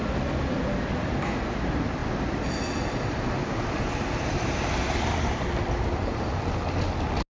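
ČKD Tatra T3 tram rolling along the track and away through an archway, as a steady dense rumble, with a brief high wheel squeal about two and a half seconds in. A car comes up over cobblestones in the second half, and the sound cuts off abruptly near the end.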